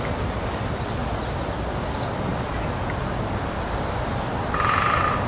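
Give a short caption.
Steady rain, an even hiss.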